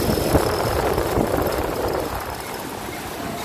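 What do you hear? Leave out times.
Wind buffeting a moving camera's microphone.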